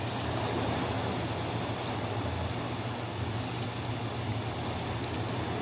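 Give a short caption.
Fast, turbulent river water rushing steadily below a dam.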